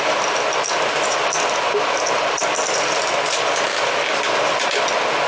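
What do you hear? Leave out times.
Small clicks and light rustling from the handle housing, switch and wiring of an old power drill being turned over and handled.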